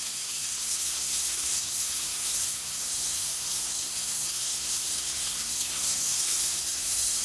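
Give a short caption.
Steak sizzling steadily on a hot steel flat-top Pit Boss griddle, with a few brief louder crackles.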